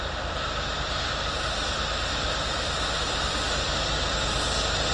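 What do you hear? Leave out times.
Diesel locomotive at the head of a freight train, its engine running steadily and growing louder as it approaches.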